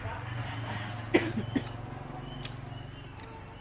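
A man eating rice from a porcelain bowl with chopsticks: light clicks of the chopsticks against the bowl, with one sharp, louder sound about a third of the way in. A steady low hum runs underneath.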